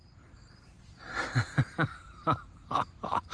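A man's short breathy chuckles, about seven quick pulses starting a little over a second in, followed by an intake of breath.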